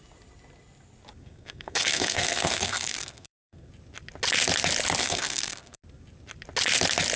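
Car tyre rolling over and crushing small plastic candy containers: three bursts of crackling and snapping, each about a second and a half long, the first about two seconds in.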